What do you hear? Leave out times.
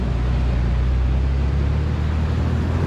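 A four-wheel drive's engine running over a steady rush of river water.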